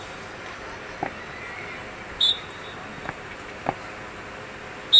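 Two short, sharp blasts on a high-pitched whistle, a little under three seconds apart. They are a drill whistle timing a dog-and-handler display.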